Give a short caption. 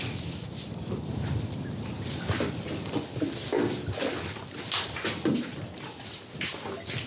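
Water being hauled up from a well by hand: a plastic jerrycan on a rope.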